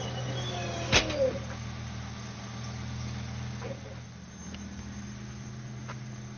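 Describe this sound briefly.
Steady low hum of a running engine heard inside a motorhome.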